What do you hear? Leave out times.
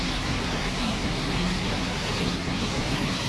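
Chao Phraya express boat under way: its engine hums steadily beneath rushing water and wind buffeting the microphone.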